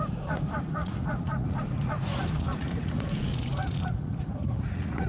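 A flock of geese honking, many short overlapping calls several times a second. Fast fine ticking runs through the middle, and there is a sharp knock near the end.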